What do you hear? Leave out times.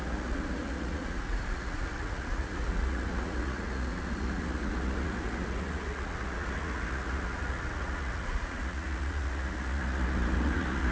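Steady low rumble and hiss from inside a hooded Quest velomobile rolling on a wet road in traffic.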